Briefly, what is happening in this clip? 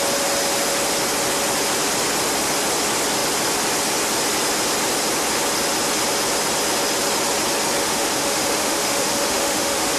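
Loud, steady machinery noise of a ship's engine room, its engines and auxiliary machinery running together, with a steady high whine and a mid-pitched hum held over the din.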